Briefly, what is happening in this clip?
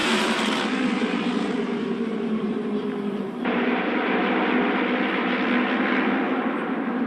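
Several Japanese auto race motorcycles with 600cc twin-cylinder engines running at racing speed, their engine pitch rising and falling as the bikes come past.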